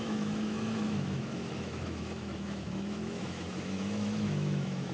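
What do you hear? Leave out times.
ATV engine running, its pitch rising and falling several times as the throttle opens and eases.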